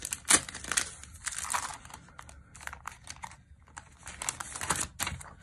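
Crinkling and rustling of a plastic-sleeved pack of origami paper and its sheets as paper is taken out, in irregular bursts, loudest at the start and about half a second in, thinning out midway.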